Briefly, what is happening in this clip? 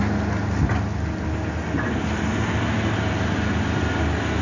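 Large diesel hydraulic front-shovel excavator (BEML BE1000-1) running steadily under load as it dumps, digs and swings.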